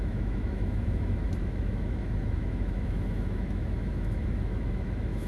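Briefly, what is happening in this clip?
Steady low hum of a parked car's idling engine and air-conditioning fan, heard from inside the cabin.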